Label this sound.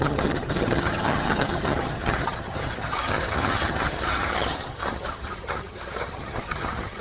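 skis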